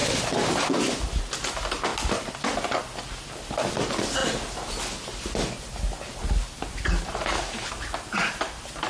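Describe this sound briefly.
Two people wrestling on a foam grappling mat: irregular thuds and scuffles of bodies hitting and sliding on the mat, mixed with short grunts and strained breathing.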